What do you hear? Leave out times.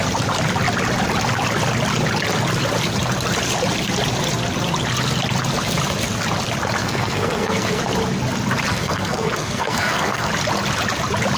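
Steady watery splashing and trickling, dotted with many small slaps, from a dense crowd of orange-red pond fish churning at the surface.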